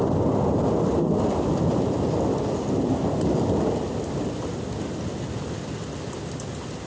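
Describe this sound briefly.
Thunder.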